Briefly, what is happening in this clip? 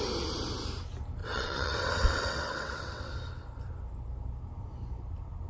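A person breathing deeply close to the microphone: two long, airy breaths.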